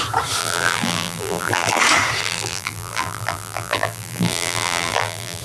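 Small metal clicks and taps of a screwdriver tightening a screw on a motorcycle engine, with a couple of loud breaths near the start and about one and a half seconds in.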